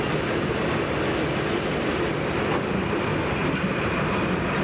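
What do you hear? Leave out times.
Vintage Victorian Railways wooden passenger carriages rolling past a platform, with a steady rumble of wheels on rail.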